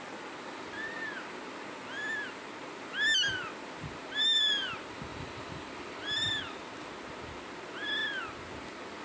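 Two-week-old kitten mewing: short, high, rising-and-falling mews repeated about once a second or so, loudest around three to four seconds in.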